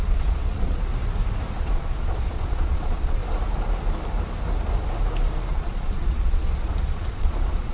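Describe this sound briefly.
Steady, dense noise like heavy rain, with a deep low rumble underneath and a few faint ticks.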